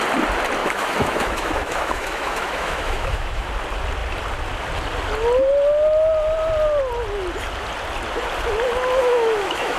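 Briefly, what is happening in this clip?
Shallow, fast river water rushing.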